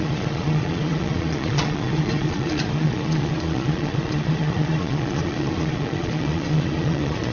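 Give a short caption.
Spray booth exhaust fan running with a steady hum, with a few faint ticks from handling the airbrush and lure stand.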